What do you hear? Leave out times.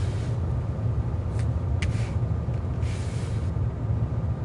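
A steady low rumble runs throughout.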